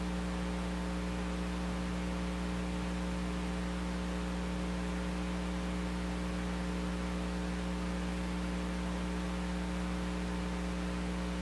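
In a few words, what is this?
electrical hum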